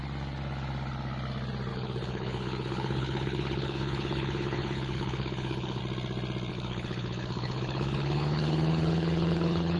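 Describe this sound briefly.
Daihatsu Taft 4x4's engine running steadily at low revs.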